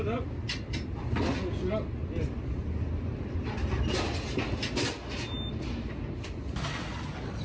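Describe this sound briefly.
Cardboard parcels being pulled down and tossed while a trailer is unloaded: a string of irregular knocks and thuds over a steady low machine rumble.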